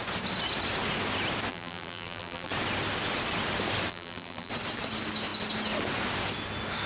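A small songbird singing a quick high trill twice, once near the start and again about four seconds in, over faint steady background noise.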